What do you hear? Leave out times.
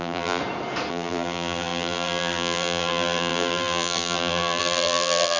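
Keihan 9000-series electric train starting to pull away.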